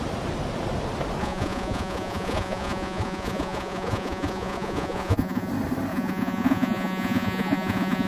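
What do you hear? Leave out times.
Heavy rain and strong wind buffeting the microphone in a storm.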